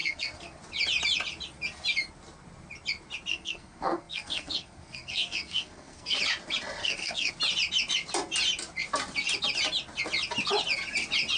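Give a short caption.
Four-week-old cuckoo Marans chicks peep continuously in a rapid run of short, high cheeps.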